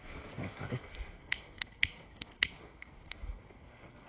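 About six sharp, irregular clicks over roughly two seconds, from a pocket lighter being flicked again and again without catching.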